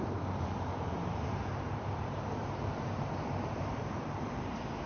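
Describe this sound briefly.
Street traffic noise: a steady hum of passing vehicles.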